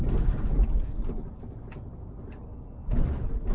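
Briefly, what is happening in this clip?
Iveco Urbanway 12 city bus doors working.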